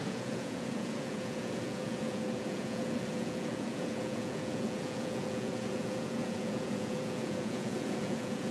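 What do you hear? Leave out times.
Combine harvester running steadily while harvesting corn, heard from inside the cab as a constant machine drone with a steady hum.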